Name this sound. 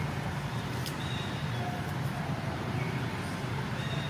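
outdoor ambience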